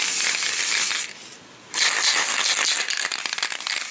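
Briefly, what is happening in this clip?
Aerosol spray can of grey primer hissing in long sprays.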